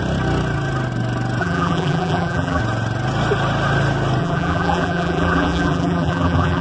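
Motorcycle engine running at a steady, even pitch while riding, heard from on board the bike.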